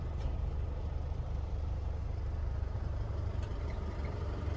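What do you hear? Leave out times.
Isuzu NLR 200's 150 hp diesel engine idling steadily.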